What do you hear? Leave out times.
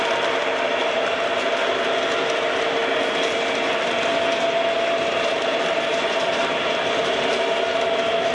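MTH O gauge model diesel locomotive pulling a freight train on three-rail track: the steady running of its motors and gearing and the wheels rolling over the rails, with a steady whine.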